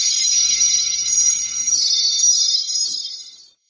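Chime sting of a logo outro: high bell-like tones struck several times, ringing on and fading out about three and a half seconds in.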